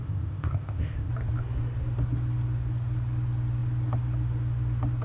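A steady low hum with a few faint, scattered clicks of computer keys and a mouse being used.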